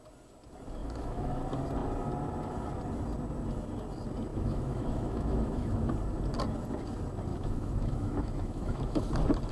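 Car driving: steady engine and road noise that starts abruptly about a second in, with a few sharp clicks near the end.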